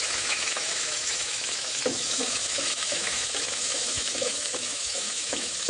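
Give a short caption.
A spoon stirring and scraping in an aluminium pot on a gas burner.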